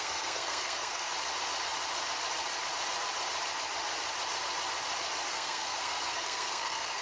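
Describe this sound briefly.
Freshly rebuilt Ford 2.0 Pinto four-cylinder engine running steadily at idle without its air cleaner fitted.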